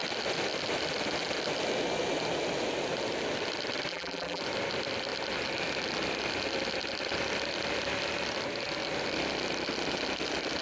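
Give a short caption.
Buell 1125R motorcycle's V-twin engine running at speed, its note rising and falling with the throttle, under heavy wind rush on the microphone.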